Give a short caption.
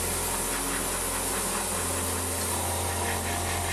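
Airbrush spraying paint with a steady hiss of air, over the steady low hum of its air compressor.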